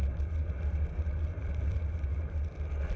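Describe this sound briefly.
Wind buffeting the microphone of a handlebar-mounted camera on a moving road bike: a loud, steady low rumble. Sharp clicks and rattles from the bars come through now and then, and cars pass the bike.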